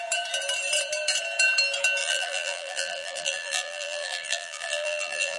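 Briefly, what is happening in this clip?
Many sheep bells clanking at once as a grazing flock moves, a jangle of overlapping ringing tones at several pitches.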